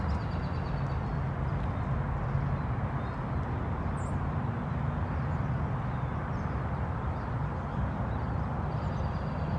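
Outdoor ambience: a steady low rumble and hiss, with a few faint high chirps near the start and again about nine and a half seconds in.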